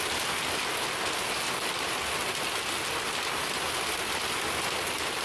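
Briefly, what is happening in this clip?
Steady rain falling: an even, dense hiss of many drops.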